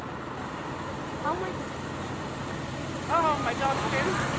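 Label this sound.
traffic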